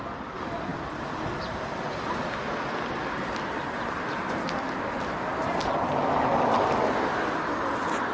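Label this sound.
street traffic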